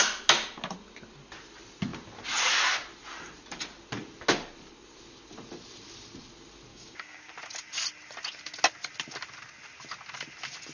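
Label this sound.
torque wrench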